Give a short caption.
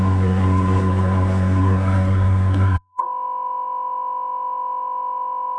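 Small fishing boat's motor running steadily under way, with rushing hiss over the engine note.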